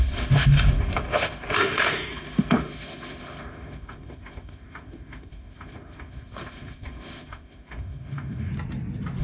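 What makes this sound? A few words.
watch movement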